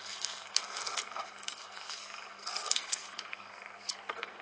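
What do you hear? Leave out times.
Scissors cutting through a sheet of metallic toner foil: a run of small, irregular snips and crinkles as the foil is cut and handled.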